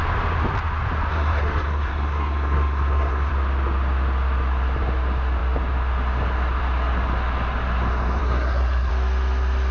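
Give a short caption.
Stock exhaust of a Volkswagen Golf 7R's 2.0-litre turbocharged four-cylinder, heard at the quad tailpipes while the car drives at a steady speed: a steady low drone under road noise.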